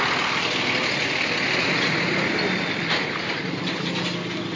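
Heavy diesel tractor-trailer truck passing close by, its engine running steadily under tyre and road noise, growing a little fainter near the end.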